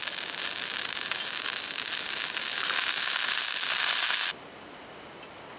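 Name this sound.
sizzling oil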